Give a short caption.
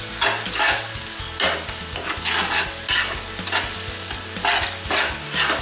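Chopped onions, green chillies and crushed ginger-garlic frying in hot oil in a nonstick kadhai, stirred with a silicone spatula.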